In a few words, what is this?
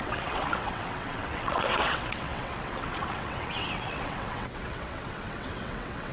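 water splashing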